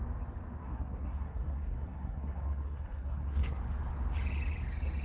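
A steady low rumble, with the whir of a spinning reel being cranked from about three and a half seconds in as a hooked largemouth bass is reeled toward the boat.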